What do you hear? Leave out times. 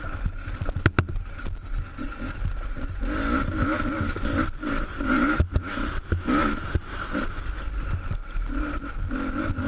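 Enduro motorcycle engine revving up and dropping back again and again as it is ridden hard over a rough, snowy trail. Frequent knocks and clatter come from the bike jolting over bumps.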